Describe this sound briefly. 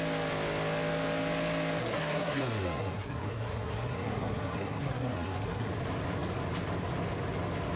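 Drag car's engine heard from inside the car.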